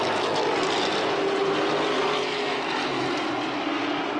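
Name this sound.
race trucks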